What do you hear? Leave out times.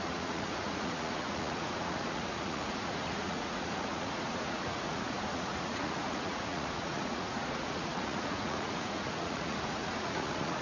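Whitewater rapids of a steep, rocky creek rushing over boulders and ledges: a steady, unbroken rush of water.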